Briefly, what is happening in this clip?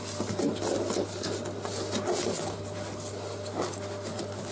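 Corrugated plastic dryer vent hose crinkling and creaking in short, irregular rustles and clicks as it is stretched and worked by hand over the plastic outlet of a condenser box.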